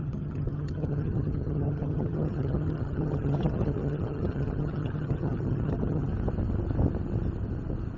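Wind buffeting the camera's microphone and low road rumble from a bicycle rolling steadily downhill on a paved road.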